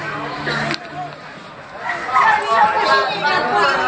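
Several people talking and calling out over one another, growing louder about halfway in. A low steady tone holds under the first second and ends at a sharp click.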